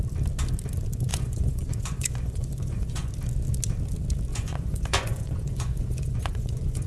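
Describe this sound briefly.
Wood fire crackling: burning logs give off irregular sharp pops and snaps over a steady low rumble.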